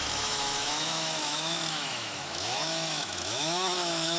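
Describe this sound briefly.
Chainsaw cutting into a wooden sculpture.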